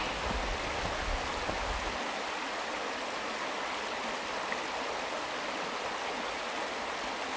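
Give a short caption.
Steady rushing of a creek flowing beside the trail.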